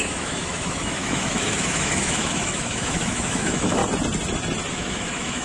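Steady street traffic noise, with a vehicle horn starting to honk in one steady tone near the end.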